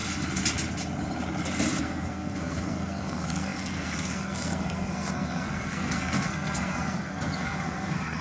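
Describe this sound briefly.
Fiat 880/5 DT tractor's diesel engine running steadily under load while driving a Claas small square baler through barley straw.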